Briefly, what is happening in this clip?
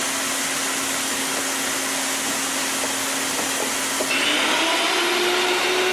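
A compact Bosch table saw and a Milwaukee drill are running together: the drill spins a hinoki blank against the saw blade, shaving it round into a dowel. Steady motor whine over the hiss of cutting.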